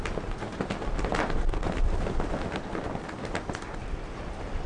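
Strong wind buffeting the microphone in a dust storm: a heavy, continuous low rumble broken by many sharp crackles from gusts.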